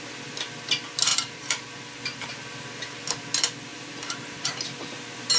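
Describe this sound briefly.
Irregular light metal clinks and knocks from a crowbar working against the axle shaft and housing of a Ford Super Duty Dana 60 front axle, prying the shaft loose from its inner seal. A low steady hum runs underneath.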